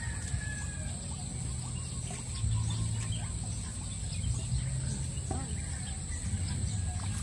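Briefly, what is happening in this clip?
Outdoor ambience by a pond: a steady low rumble and a constant high hiss.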